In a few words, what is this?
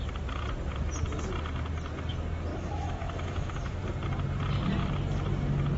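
birds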